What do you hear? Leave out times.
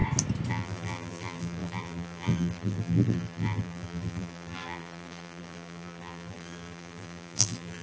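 Pruning shears snipping through small ficus twigs and leaves: repeated short, sharp clicks, irregularly spaced.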